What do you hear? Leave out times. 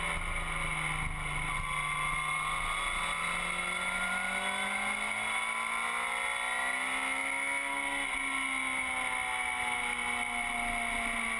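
Motorcycle ridden hard on a racetrack.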